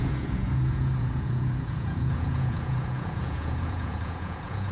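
Fire engine's engine idling with a steady low hum.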